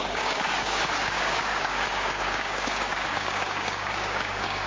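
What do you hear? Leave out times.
Deputies applauding in the assembly hall.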